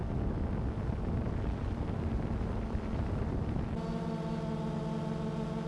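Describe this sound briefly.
Small multirotor drone's electric motors and propellers whining steadily, many pitches at once over a rushing noise.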